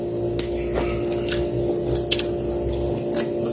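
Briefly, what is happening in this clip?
Metal fork clinking and scraping against a steel wok as noodles are turned, in scattered light clicks over a steady low hum.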